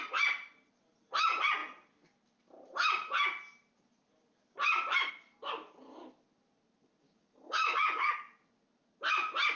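Havanese puppy barking in repeated bursts, about seven in all, each of two or three quick barks, with short silences between.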